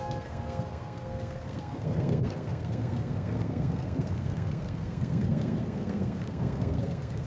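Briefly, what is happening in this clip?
Steady rain, with a low rumble of distant thunder swelling and fading under it.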